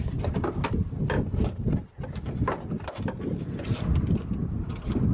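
Plastic airbox housing knocking and clicking irregularly as it is pushed and seated into place by hand.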